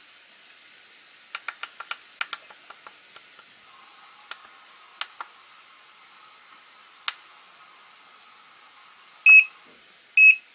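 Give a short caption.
Hobby LiPo battery charger beeping as its keypad buttons are pressed to step through the menus.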